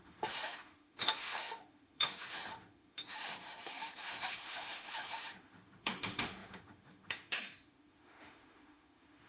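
A slotted metal spoon stirring and scraping herbs in oil around a stainless steel pot in several strokes, the longest lasting about two seconds. About six seconds in come a few sharp taps of metal on metal.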